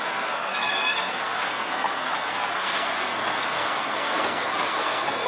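Muni Breda light rail car rolling slowly through a tight curve of track, its steel wheels giving a brief high squeal about a second in over a steady rolling rumble, with a single sharp click about two seconds in.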